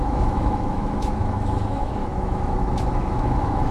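Royal Enfield Himalayan 411's single-cylinder engine running steadily while riding, with a heavy low rumble of wind on the microphone.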